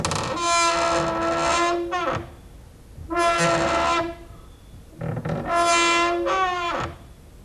cricket outside, exercising creaking with wooden doors inside